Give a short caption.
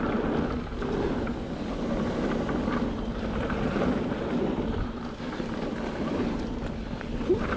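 Mountain bike riding down a dirt and gravel trail: a steady rumble of tyres rolling over the ground as the bike rattles, with a few sharp knocks from the rough surface.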